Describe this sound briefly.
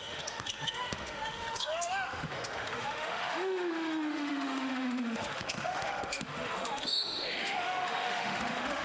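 Basketball game sound: the ball bouncing on a hardwood court, sneakers squeaking and players and crowd calling out.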